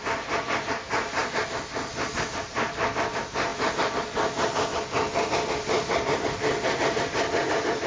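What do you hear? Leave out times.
Narrow-gauge steam locomotive starting away with its train.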